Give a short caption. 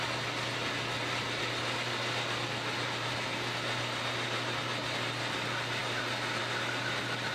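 Metal lathe running steadily, its motor and drive giving a constant hum, while a carbide tool turns a nut down to size.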